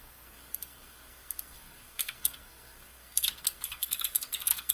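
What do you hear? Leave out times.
Typing on a computer keyboard: a few scattered keystrokes.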